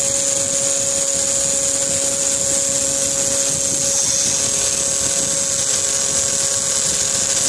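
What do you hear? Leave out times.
CNC router spindle whining steadily as its small end mill cuts through a clear plastic panel, with a rough cutting noise underneath.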